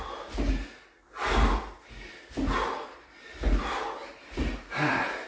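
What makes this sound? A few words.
breathing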